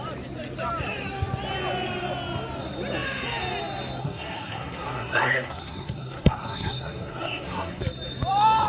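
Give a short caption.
A jokgu ball being struck by players' feet and bouncing on the turf during a rally: a few sharp thuds.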